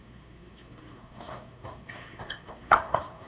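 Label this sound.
pastry brush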